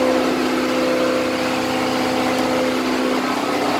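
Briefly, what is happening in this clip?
Engine running steadily in a boat's engine room, a loud, constant drone with a steady hum.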